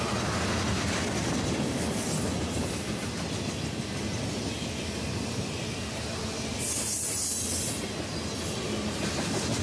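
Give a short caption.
Freight train of ethanol tank cars rolling past close by: a steady rumble of steel wheels on rail with clickety-clack over the joints.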